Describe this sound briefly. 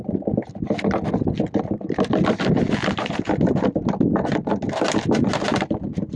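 Homemade right-angle chain drive turning: a regular roller chain, each link cut on one side and bent in a circle around a wooden disc, rattling and clacking as it meshes with a steel sprocket. A dense run of fast, uneven clicks.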